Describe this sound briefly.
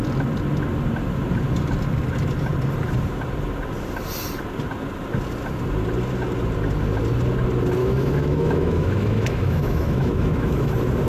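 Car driving: steady engine and road rumble.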